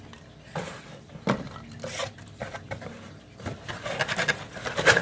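Hands rummaging through foam packing peanuts in a cardboard shipping box: scattered rustles, light knocks and scrapes of foam and cardboard, busier about two thirds of the way through, with paper rustling near the end.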